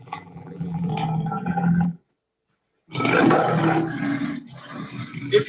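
A man's rough, breathy voice close to the microphone, in two stretches broken by about a second of total dropout, before clear speech starts near the end.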